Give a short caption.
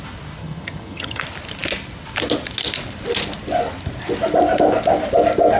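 Clear plastic transfer film crinkling and being rubbed down by fingers over a vinyl letter sticker: scattered light clicks and rustles.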